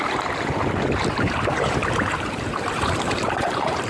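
Tidal floodwater draining into an open storm drain, a steady swirling rush of water. The flooding is receding as the king tide goes out.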